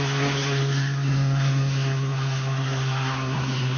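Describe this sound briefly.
Twin-turboprop Beechcraft King Air taxiing: a steady propeller drone under a high turbine whine.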